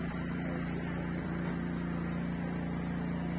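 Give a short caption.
A motor engine running at a steady speed: a constant drone that holds one pitch throughout, with faint voices in the background.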